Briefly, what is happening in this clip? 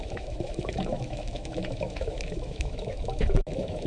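Underwater recording through a camera housing.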